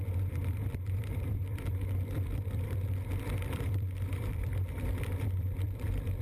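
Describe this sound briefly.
Loud, steady low rumble of a bicycle riding on wet pavement, picked up by a seat-post-mounted GoPro Hero 2 in its housing: road vibration and wind noise on the camera.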